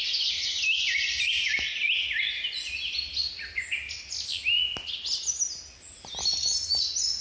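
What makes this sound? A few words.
birds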